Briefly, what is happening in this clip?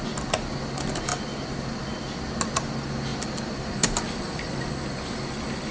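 Laptop keyboard keys pressed one at a time, sparse separate clicks as a passphrase is typed at a prompt.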